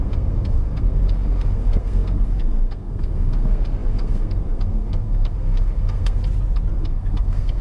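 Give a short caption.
Car's turn-signal indicator ticking in a steady rhythm inside the cabin, over the low rumble of the car driving along the road.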